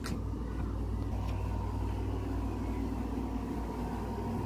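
A doorknob and latch clicking twice as a door is opened, followed by a steady low hum from a machine running in the room.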